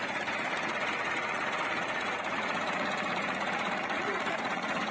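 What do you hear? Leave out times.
Massey Ferguson 385 diesel tractor engine running close to the microphone, a steady, dense clatter that holds at an even level throughout.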